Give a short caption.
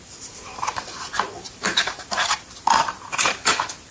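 Cardboard product boxes, a cosmetic tube and a cream jar being handled: a string of small crinkles, clicks and taps.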